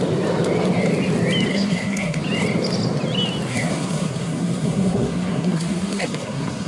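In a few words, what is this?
tortoise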